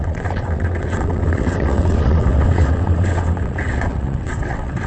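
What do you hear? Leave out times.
A motor vehicle passing by.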